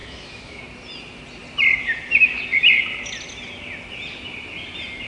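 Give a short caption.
Many small birds chirping and twittering together, overlapping quick high chirps.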